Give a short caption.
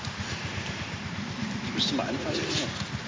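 A faint, indistinct voice over a low, constantly fluttering rumble, with a few light clicks.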